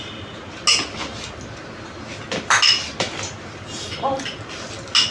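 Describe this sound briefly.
Metal spoon clinking against glass and ceramic bowls while food is served out: a few sharp, ringing clinks.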